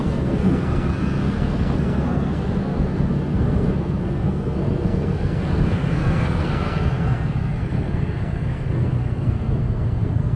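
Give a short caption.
Motorcycle engine running while riding in traffic, a steady low engine hum under road and wind noise.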